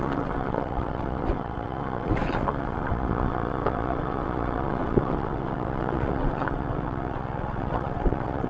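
Small motorcycle engine running steadily at low speed over a rough gravel road, tyres rolling on loose stones, with a few short sharp clicks scattered through.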